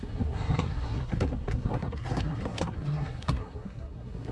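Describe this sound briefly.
Water splashing and scattered knocks against a kayak's hull as a big carp is released back into the water, with wind on the microphone.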